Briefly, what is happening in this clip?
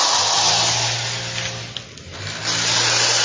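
Power tool spinning a rubber decal eraser wheel against a school bus's painted side, stripping old lettering.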